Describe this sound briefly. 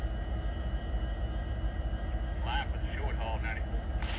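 Diesel freight locomotive running steadily while switching in a yard.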